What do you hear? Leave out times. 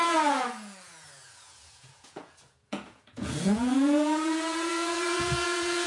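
Electric orbital sander switched on and spinning up with a rising whine, running steady as it sands wood.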